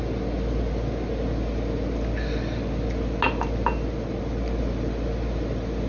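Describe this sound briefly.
Steady low mechanical hum of a fan or air conditioner.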